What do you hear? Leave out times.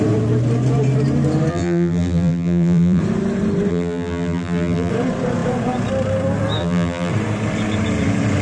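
Several stock-car engines racing together on a dirt track, their notes rising and falling as the drivers rev through the bends.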